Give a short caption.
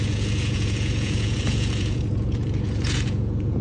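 Dried popcorn kernels pouring from a jar into the small metal chamber of a pressure-cannon popcorn popper, a steady rattling stream.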